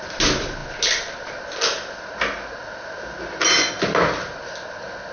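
Kitchen dishes and utensils being handled on a worktop: about six separate knocks and clinks, the loudest a short ringing clatter of crockery a little over three seconds in.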